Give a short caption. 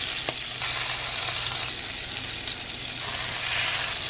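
Hot grease from freshly grilled beef burger patties sizzling steadily.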